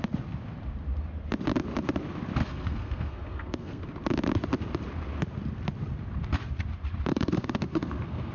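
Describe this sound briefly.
Fireworks display: aerial shells bursting over spark fountains, a dense crackling hiss studded with sharp bangs.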